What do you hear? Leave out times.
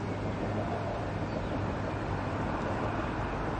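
Steady outdoor background noise, a hiss and rumble with a low hum, slowly growing louder; no clear sound from the feeding bird stands out.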